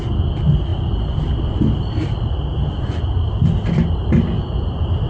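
Crickets trilling steadily in a high, even pitch, with a few soft knocks a little past the middle.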